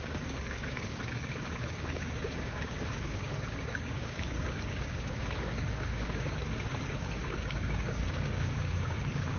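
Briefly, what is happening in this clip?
Water from small fountain jets and a rock waterfall splashing steadily into a garden koi pond.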